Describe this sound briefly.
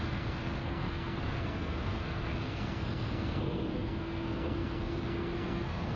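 Sport motorcycle riding at a steady cruise: one engine note holding nearly constant pitch, only drifting slightly up and down, under a loud, even rush of wind noise.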